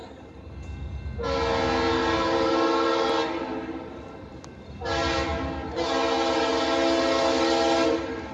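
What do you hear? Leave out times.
Approaching train's horn sounding the grade-crossing signal: long, long, short, long, over a low steady rumble of the oncoming train.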